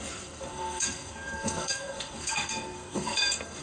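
Salad being tossed in a bowl with serving utensils: several irregular clinks of the utensils against the bowl, each ringing briefly, over a soft rustle of leaves.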